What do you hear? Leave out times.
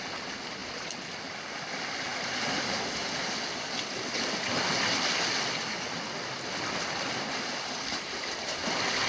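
Sea waves breaking on a rocky shore.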